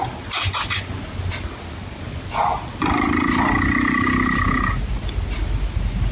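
Bolognese puppy giving a faint, drawn-out low vocal sound that holds steady for about two seconds midway, after a few light clicks about half a second in.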